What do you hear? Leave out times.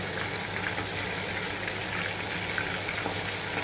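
Batter-coated squid deep-frying in hot oil in a wok, a steady sizzle with fine crackling throughout.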